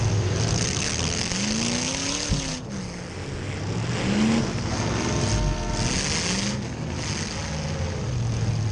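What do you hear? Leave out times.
V8 demolition derby car engines running and revving, their pitch repeatedly rising and falling over a steady drone.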